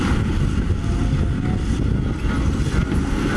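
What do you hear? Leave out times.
Caterpillar 320D hydraulic excavator's diesel engine running steadily under load as the boom and bucket are worked, a constant low rumble.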